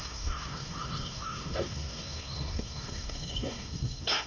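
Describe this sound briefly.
Night insects chirring in a steady high-pitched chorus from vegetation.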